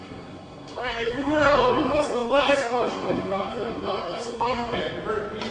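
A man speaking in a large, echoing hall, starting about a second in after a steady hiss of room noise.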